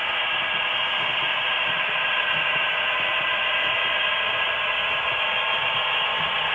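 HO-scale model diesel locomotives running on the track: a steady whir of electric motors and gearing with wheel noise, even throughout.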